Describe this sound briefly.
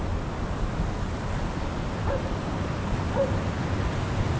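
Steady rain falling, an even hiss, with a dog barking in short yelps a dozen or so times, often two close together.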